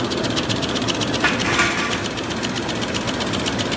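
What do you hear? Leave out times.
Facial tissue machine with two embossing units running at speed: a steady mechanical din with a fast, even clatter.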